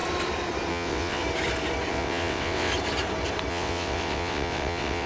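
EMD GP30 diesel-electric locomotive moving slowly past, its diesel engine running steadily.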